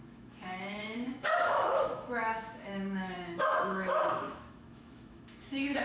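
A dog barking in a run of drawn-out barks that starts about half a second in and stops about a second before the end, with two louder barks among them.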